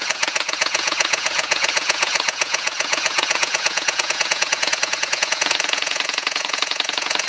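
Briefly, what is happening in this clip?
A&K full-metal M60 airsoft electric gun firing BBs in one long, continuous full-auto burst, its motor and gearbox cycling rapidly. The rate of fire shifts as the rate-of-fire adjusting knob under the barrel is turned.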